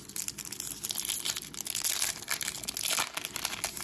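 Silver foil trading-card pack wrapper being torn open and crinkled by hand: a dense run of crackling that is loudest about three seconds in.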